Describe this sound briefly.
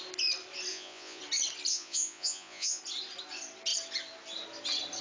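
A flock of small parrots, lovebirds among them, chattering: many rapid, overlapping high-pitched chirps and squawks with hardly a break.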